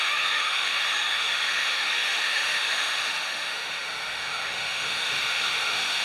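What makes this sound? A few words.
steam locomotive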